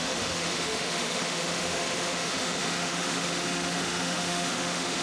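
Electric mixer grinder running steadily at full speed, blending curd, sugar and water in its steel jar for lassi: a loud, even whir with a constant hum under it.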